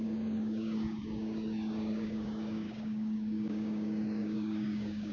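Sea-Doo GTX personal watercraft's engine running at a steady pitch under way, over a constant rushing hiss of water and wind.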